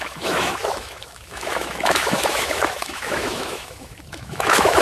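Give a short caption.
A sow wallowing in a shallow mud puddle, sloshing and splashing muddy water in several bursts.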